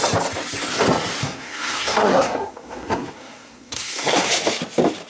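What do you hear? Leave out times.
Foam packing and cardboard being handled as a computer is unboxed.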